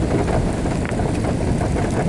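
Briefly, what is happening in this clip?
Heavy rain pelting a car during a storm, heard from inside.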